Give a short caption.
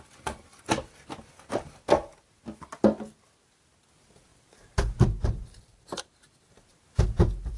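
Flat glazing knife prying and tapping the glazing beads out of a double-glazed window frame: a run of sharp, irregular clicks and knocks.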